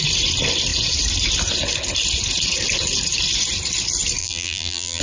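Small aquarium filter's outflow falling into the tank water: a steady, faint trickling splash.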